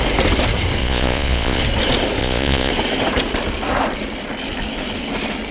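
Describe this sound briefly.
Mountain bike riding down dirt singletrack: tyres rolling over dirt and rock, and the bike rattling over the bumps, with wind rumbling on the microphone.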